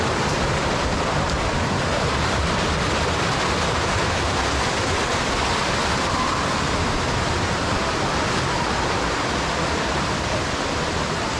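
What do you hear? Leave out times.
A rocky stream rushing over boulders.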